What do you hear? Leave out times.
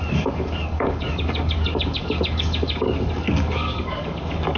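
A small bird chirping: short falling chirps.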